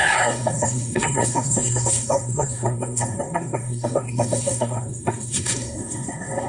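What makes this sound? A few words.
rooster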